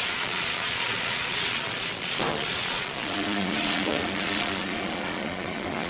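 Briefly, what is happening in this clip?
A cloth rubbing back and forth across a laminate coffee tabletop in quick strokes, over a steady low hum.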